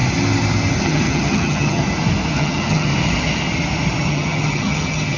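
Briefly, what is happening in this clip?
Blue Angels F/A-18 Super Hornet jet engines running on the ground with a steady high turbine whine over a rumble.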